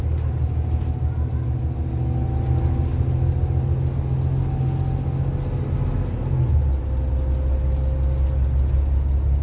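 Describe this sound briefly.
Volvo B7TL double-decker bus's straight-six diesel engine and drivetrain heard from the upper deck while under way.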